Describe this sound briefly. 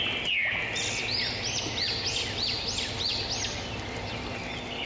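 A songbird singing.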